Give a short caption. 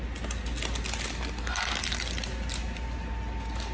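Plastic-wrapped snacks (chocolate bars and a packet of Oreos) being handled and set down on a ribbed tray, with light crinkles and clicks in several short clusters, over a steady low hum.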